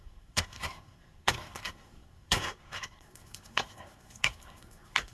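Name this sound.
shovel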